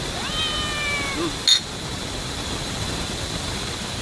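A cat meows once, a single drawn-out call that rises and then slowly falls. A moment later comes one short sharp clink of glass beer bottles knocked together, the loudest sound.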